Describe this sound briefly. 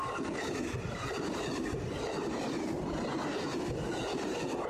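Amtrak Coast Starlight's bilevel Superliner passenger cars passing close at speed: a loud, continuous rush of wheels on rail with repeated clacks.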